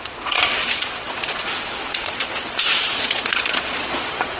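Torque wrench ratcheting on a VW Golf mk4's front axle nut as it is tightened to 50 Nm: sharp metallic clicks in short, irregular runs.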